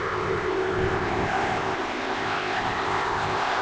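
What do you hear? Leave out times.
Road traffic passing.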